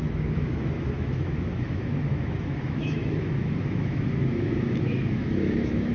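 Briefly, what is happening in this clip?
Steady low rumble of city road traffic, with a few faint ticks.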